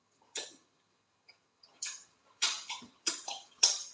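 Close-miked eating sounds of two people chewing fufu with soup: a string of short, sharp wet smacks and clicks from lips and mouths, growing louder toward the end.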